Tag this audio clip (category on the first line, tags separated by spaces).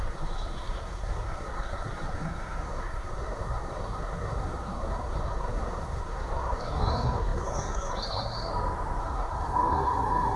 Soundscapes > Nature
phenological-recording meadow